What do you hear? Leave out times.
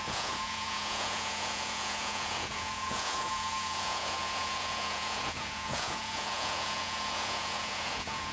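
Carpet cleaning wand doing hot water extraction: a steady hiss of spray and suction.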